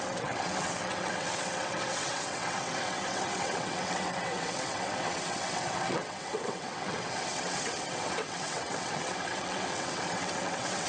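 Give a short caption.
Caterpillar 330F hydraulic excavator running steadily, its diesel engine and hydraulics working under load as it swings and digs its bucket into broken concrete, with a few knocks and clatters of rubble.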